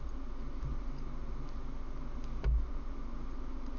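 Low steady hum with a single dull knock about two and a half seconds in.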